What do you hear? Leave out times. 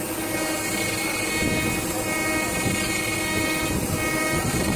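CNC router spindle running with an end mill cutting plectrum shapes out of a timber board.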